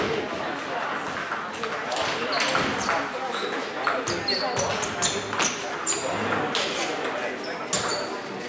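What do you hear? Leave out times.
Table tennis balls clicking off tables and bats at many tables across a busy hall, scattered irregular ticks, over a constant murmur of voices.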